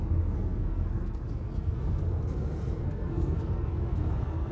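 A car on the road: steady low rumble of road and engine noise.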